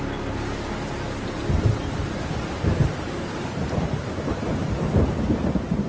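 Recorded rain and thunder: steady rain with low rolling thunder rumbles swelling several times from about a second in, cutting off abruptly at the end.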